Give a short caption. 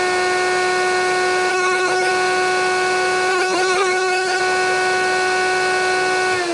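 Fuji Q4 HVLP turbine running at full speed: a steady, high motor whine over a hum.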